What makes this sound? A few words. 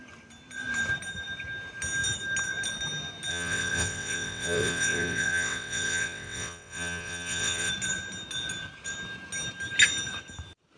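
cattle bell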